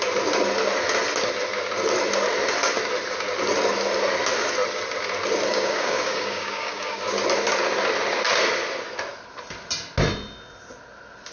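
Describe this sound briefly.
Electric hand mixer running steadily as its beaters work a thick dough in a small steel pot, with scattered sharp clicks.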